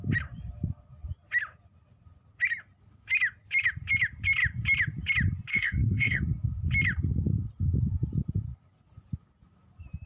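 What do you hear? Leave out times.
Grey francolin calling.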